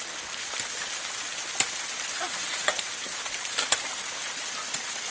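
Scattered sharp clicks and knocks of stones and bricks being handled, over a steady hiss. The loudest clicks come about two, three and four seconds in.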